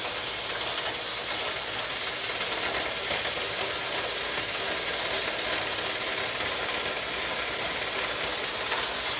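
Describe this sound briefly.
Stainless-steel pomegranate seed-removing juice extractor running on its electric motor while processing fruit: a steady, even machine noise with a constant high whine.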